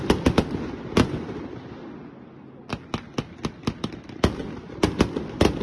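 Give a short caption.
Happy Family Pro Line 1.4G compound fireworks cake (180 shots over four chained cakes) firing a rapid barrage of shots, a dense string of sharp cracks and bangs.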